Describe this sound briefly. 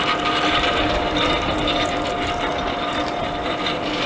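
Manual hand pallet jack rolling over rough asphalt, its wheels and steel forks rattling and clattering steadily.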